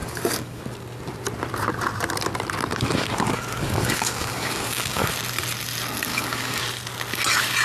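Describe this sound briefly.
Metal ladle scraping and knocking against a wok as freshly fried rice is scooped out into a bowl, with a light sizzle from the hot pan and a wood fire crackling.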